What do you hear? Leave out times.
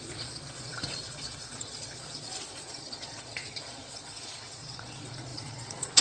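A puri deep-frying in hot oil in a kadai, with a faint, steady sizzle and crackle.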